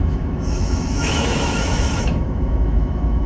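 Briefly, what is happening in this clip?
Steady low rumble inside a stopped Nagasaki Electric Tramway streetcar, with a few faint clicks.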